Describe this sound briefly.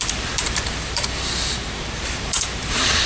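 Typing on a computer keyboard.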